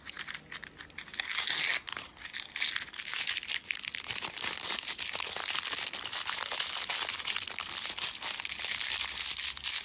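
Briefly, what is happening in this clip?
Plastic and foil candy-and-toy wrappers being torn open and crinkled by hand.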